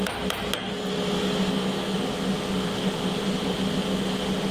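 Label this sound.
chisel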